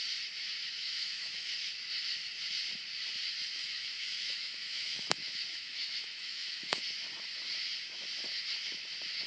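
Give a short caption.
Steady, high-pitched chorus of night insects with a fast flutter, broken by a few sharp clicks and scuffs as two nine-banded armadillos scuffle on gravel.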